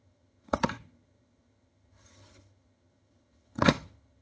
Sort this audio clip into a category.
Sound effects > Objects / House appliances